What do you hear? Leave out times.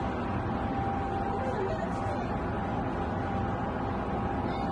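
Steady city street noise: a continuous traffic rumble with faint voices under it and a thin held tone, with no sudden sounds.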